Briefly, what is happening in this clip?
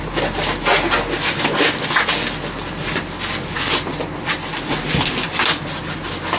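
Immersion survival suit fabric rustling and rubbing as the wearer fumbles with its thick gloves, broken by scattered sharp clicks and taps.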